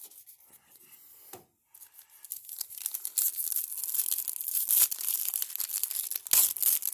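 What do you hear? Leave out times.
A trading-card pack's foil wrapper being torn open by hand.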